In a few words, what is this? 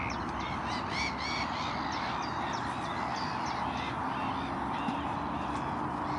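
bird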